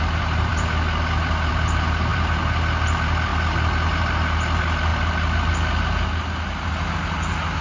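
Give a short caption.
Steady low rumble of emergency vehicles' engines running, with no siren sounding.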